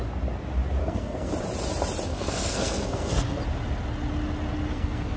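Mercedes-AMG GLE coupe rolling slowly over gravel and pulling up, its tyres crunching on the stones over a low engine rumble. A loud hiss comes in about one and a half seconds in and lasts about two seconds; near the end the car sits idling with a faint steady hum.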